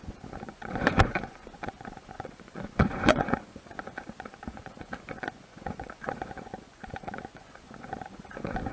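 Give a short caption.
Mountain bike rattling and clattering over a bumpy dirt trail, with tyre noise and irregular knocks from the frame and chain, and a few heavy jolts.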